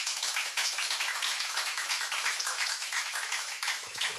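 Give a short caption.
Audience applauding.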